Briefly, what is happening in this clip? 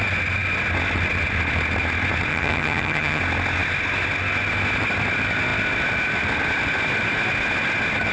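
Quarter midget race car's small engine running hard, heard from the driver's helmet camera.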